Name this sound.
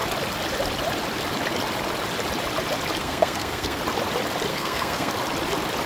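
stream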